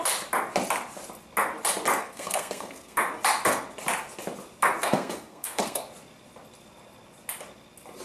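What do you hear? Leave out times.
Table tennis rallies of loop and counterloop: the ping-pong ball clicking off the rubber of the paddles and bouncing on the table in quick alternating hits.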